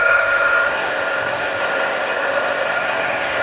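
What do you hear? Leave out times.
Handheld craft heat tool (embossing heat gun) blowing steadily with a steady high whine, heating silver embossing powder on stamped paper to melt it.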